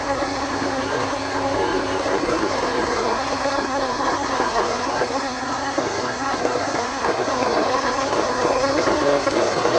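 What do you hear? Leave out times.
Prestige PIC 3.1 V3 induction cooktop running at 2000 W, its cooling fan whirring with a steady hum, while water in a steel pot heats toward the boil and small bubbles form. The sound grows slightly louder over the stretch.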